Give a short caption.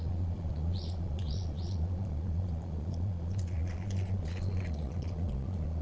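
Maltipoo puppy chewing food, a scattering of small clicks and bites over a steady low hum.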